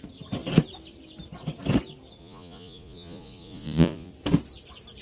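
A knife knocking against a cutting board as it slices through a block of palm sugar: a few separate sharp strikes several seconds apart. Birds chirp faintly behind.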